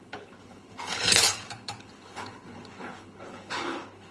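Light kitchen handling sounds from a ceramic bowl of beaten egg being picked up to glaze the risen potica: a few soft clicks, and a brief scraping rustle about a second in.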